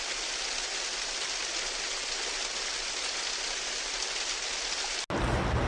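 A steady, rain-like hiss cuts off suddenly about five seconds in. It gives way to uneven low buffeting of wind on a camera microphone, with the water of the river faint beneath.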